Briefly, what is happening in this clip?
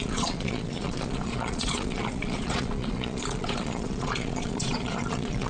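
Two people chewing sauced bone-in chicken wings close to the microphone: scattered wet mouth clicks and smacks over a steady low hum.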